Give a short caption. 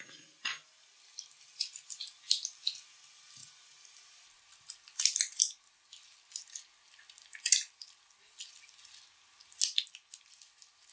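Hands squishing and kneading sticky white fluffy slime, giving a dense run of wet crackles and small popping clicks.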